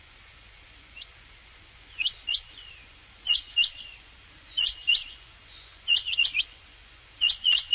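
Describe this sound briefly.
Rain quail calling: sharp, high whistled notes, mostly in quick doubled pairs.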